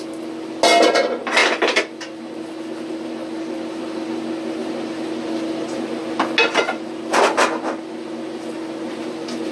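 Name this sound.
pots and pans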